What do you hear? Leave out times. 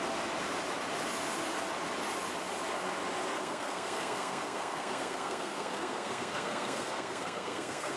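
Keihan 6000-series electric train, set 6008, running past close by on curved track: a steady, loud rumble of wheels on rail and running gear.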